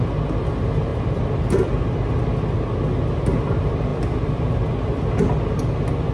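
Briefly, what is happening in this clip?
Cooked tomatillos and serrano chiles dropped into a blender jar: a few separate soft knocks.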